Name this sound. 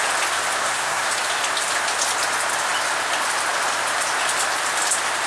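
rain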